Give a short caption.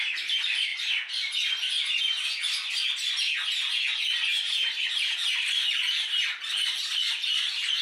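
A flock of birds chattering and squawking continuously.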